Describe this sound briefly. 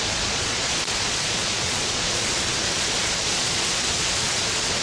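Steady, even hiss of background noise.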